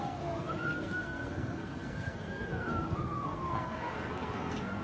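Emergency vehicle siren wailing in slow sweeps: its pitch climbs, holds high for a couple of seconds, falls, and climbs again near the end. A low steady hum comes in near the end.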